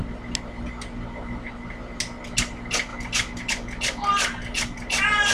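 A run of sharp clicks and knocks, sparse at first, then quickening to about four or five a second. A child's voice comes in over the last second and a half.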